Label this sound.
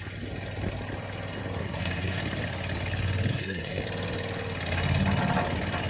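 engine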